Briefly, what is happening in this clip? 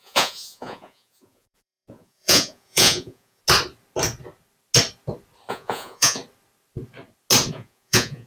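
Casino chips clicking as they are picked up, stacked and set down on a felt craps layout: a string of sharp, irregular clicks, some coming in quick pairs.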